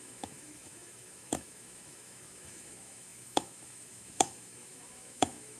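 Sharp clicks and taps of fingers handling a small cardboard product box, about five at uneven spacing, over a faint steady high hiss.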